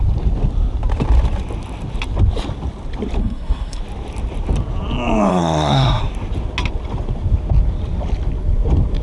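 Wind buffeting the microphone over open water, a steady low rumble with scattered light knocks. About four and a half seconds in, a short voice-like call falls steeply in pitch for about a second.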